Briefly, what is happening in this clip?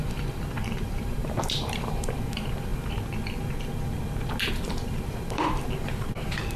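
A person chewing a mouthful of mashed potato and sausage, with a few short wet smacks of the mouth spread through the chewing.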